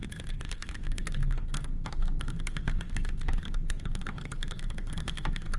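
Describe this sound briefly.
Steady touch-typing on a KBD8X MKII mechanical keyboard built with a brass full plate, stock Gateron Yellow linear switches and GMK 9009 keycaps. Dense, continuous key clacks, with the case alternating between a polycarbonate top on an aluminium bottom and an all-polycarbonate case.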